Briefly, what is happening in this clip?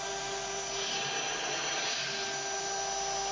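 Air-cooled 2.2 kW high-frequency spindle at about 24,000 rpm driving a 6 mm two-flute roughing end mill through 5083 aluminium on a 2D adaptive toolpath.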